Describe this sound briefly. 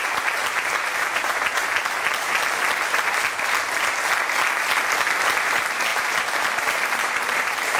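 Large seated audience applauding steadily and at length, a sustained ovation at the close of a speech.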